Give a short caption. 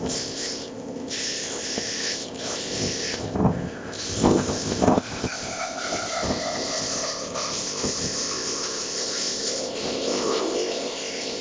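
Lawn equipment running steadily: an engine's held drone, with a high hiss of cutting that cuts in and out sharply several times.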